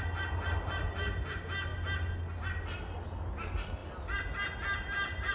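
Animal calls: a fast run of repeated pitched notes, about five a second, breaking off about two and a half seconds in and starting again a second or so later. A steady low hum sits underneath.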